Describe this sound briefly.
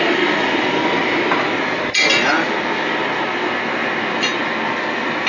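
Steady running of a forge blower.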